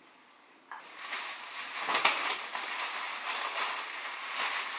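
Clear plastic shower cap crinkling as it is pulled over foam-dyed hair and adjusted. The irregular crackling starts about a second in and carries on.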